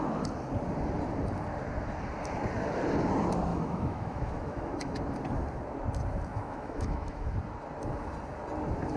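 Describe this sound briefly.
Wind buffeting the microphone and tyre rumble on a steel bridge deck, heard from a moving e-bike.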